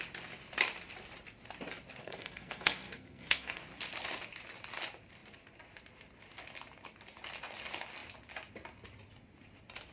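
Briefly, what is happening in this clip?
Sheets of bouquet wrapping paper crinkling and rustling irregularly as hands gather and fold them around the stems.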